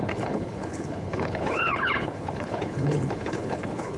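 Elk herd at a hay feed: a few short squeaky calls that rise and fall, in quick succession about halfway through, like the mews of elk cows, over steady background noise. A brief low sound follows about three seconds in.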